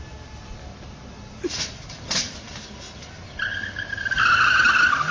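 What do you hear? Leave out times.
Tyres of a Honda sedan squealing loudly in long, repeated bursts as the car spins donuts on paving. Between the squeals the engine is heard revving up and down.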